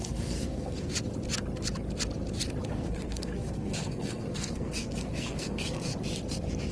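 Wind rumbling on the microphone at the water's edge, with a run of sharp, irregular clicks roughly twice a second.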